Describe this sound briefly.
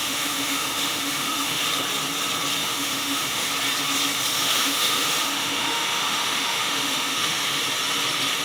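Band sawmill running steadily.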